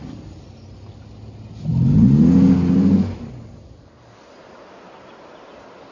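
A 2007 Toyota Tacoma pickup's engine revving hard as the truck accelerates past, its pitch climbing about two seconds in, then holding briefly before it fades away.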